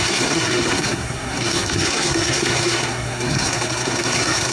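Hand-cranked coil winding machine with a geared turns counter being turned steadily, a mechanical whirr that swells and fades every second or two as magnet wire is wound onto a transformer bobbin.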